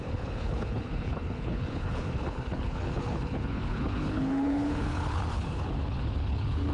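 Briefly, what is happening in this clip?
Yamaha MT-07's parallel-twin engine running on the move.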